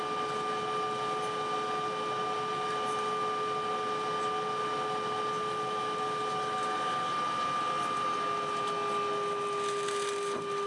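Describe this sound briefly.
Airbus A321 jet engines running at taxi power, heard inside the cabin over the wing.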